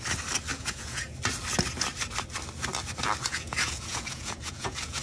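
A disinfectant wipe rubbing over the inside of an empty clear plastic nail-tip box, with gloved hands scuffing and the hinged plastic case clicking and knocking; two sharper clicks come about one and a half seconds in.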